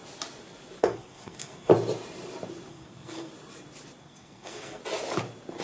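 Three knocks about a second apart as a baked loaf is turned out of a metal bread-maker pan onto a wooden board, then a soft rustle as the loaf is handled.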